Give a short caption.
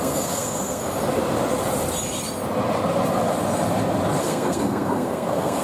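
CSX freight train rolling past at close range, its cars running over the rails with steady clickety-clack and high-pitched wheel squeal coming and going.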